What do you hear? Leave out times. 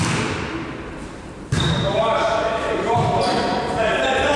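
Volleyball rally in an echoing gym: sharp smacks of hands striking the ball.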